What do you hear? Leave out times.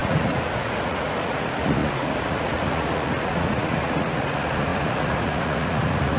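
Whitewater river rapids rushing over boulders.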